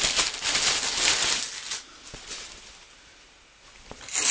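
Packaging and a cotton t-shirt rustling as they are handled, fading to near quiet about two seconds in, then a brief rustle near the end as the shirt is opened out.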